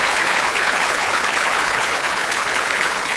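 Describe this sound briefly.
Audience applauding.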